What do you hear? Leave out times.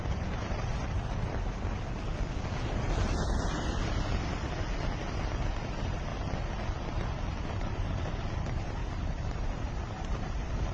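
Steady rushing noise of heavy rain and wind on the microphone.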